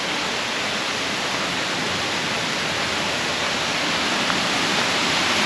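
Steady rush of fast-flowing water, an even hiss with no breaks, growing slowly louder.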